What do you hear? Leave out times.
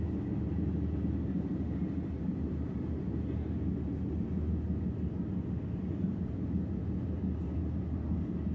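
Regional train running along the line, heard from inside a passenger coach: a steady low rumble of wheels on rails, with a few faint clicks.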